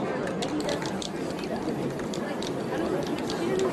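Aerosol spray-paint can hissing in a series of short bursts, with voices murmuring in the background.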